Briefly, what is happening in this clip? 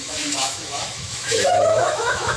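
People's voices over a steady hiss.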